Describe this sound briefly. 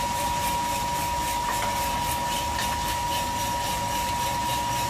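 Kaleido M10 Sniper Pro electric coffee roaster running mid-roast, its drum motor and exhaust fan giving a steady whine and hum as the beans go through the drying stage, just turning light yellow.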